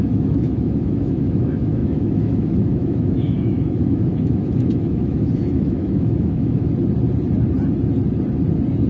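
Steady low rumble of a jet airliner in flight, its engines and airflow heard from inside the passenger cabin.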